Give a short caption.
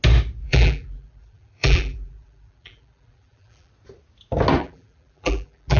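Ball peen hammer tapping a nail punch against a tight pin in a fishing reel's bridge held in a vise: about ten sharp taps at uneven spacing.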